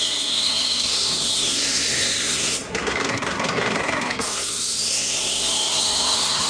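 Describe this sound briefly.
Electric grinders running and grinding a high-carbon steel railroad spike: a steady motor hum under a loud grinding hiss that sweeps up and down in pitch as the wheel bites the steel. The sound changes abruptly several times between stretches.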